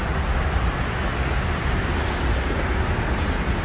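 Steady low rumble and hiss of vehicles, with no distinct events.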